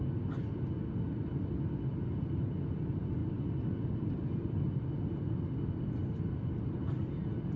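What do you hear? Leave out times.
Steady cabin noise aboard a SpiceJet Boeing 737 in flight: the jet engines and the airflow over the fuselage make a constant low rumble, with a faint steady whine above it.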